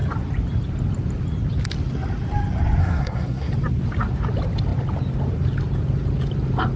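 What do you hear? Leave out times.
A flock of domestic ducks quacking as they swim.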